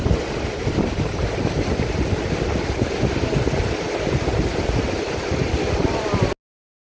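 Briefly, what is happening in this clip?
Steady rush of the Bandaje waterfall, with wind buffeting the microphone.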